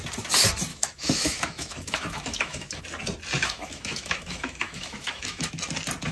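Piglets trotting about, their small hooves tapping and pattering irregularly on the floor, with a few soft animal noises mixed in.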